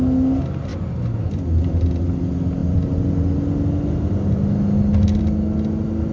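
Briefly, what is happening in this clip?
Car driving, heard from inside the cabin: a steady low road and engine rumble.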